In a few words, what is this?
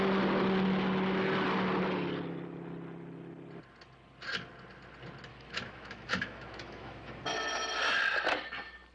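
car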